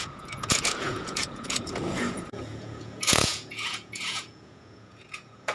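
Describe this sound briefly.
Cordless impact driver working bolts on a motorcycle engine case in short bursts, with metal clinks and knocks between them.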